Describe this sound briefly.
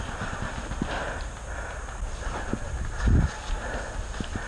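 Running footsteps of a paintball player, with low thuds of feet and gear.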